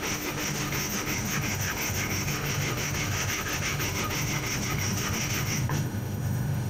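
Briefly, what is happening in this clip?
Quick back-and-forth hand abrading of a carved wooden woodcock head held in a vise.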